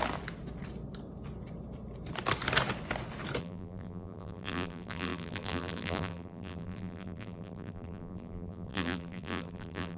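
A man biting into and chewing crunchy twisted, ridged potato chips (Ruffles Ridge Twists), in bursts of crunching that are loudest two to three seconds in, with quieter chewing between.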